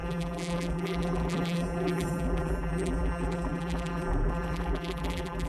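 A steady, noisy rumble, with faint rattles and clicks in it.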